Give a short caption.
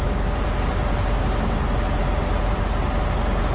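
Cabin drone of a 1958 Cessna 172's Continental O-300 six-cylinder engine and propeller in flight, heard from inside the cockpit. A loud, steady drone whose deepest hum fades and comes back a couple of times.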